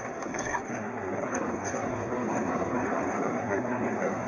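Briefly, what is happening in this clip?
Vintage electric tram heard from inside its wooden cab while running on street rails.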